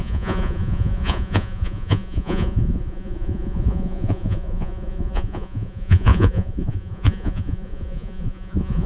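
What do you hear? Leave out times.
A low rumble with a dozen or so sharp knocks and clicks scattered through it, aboard a small aluminium boat.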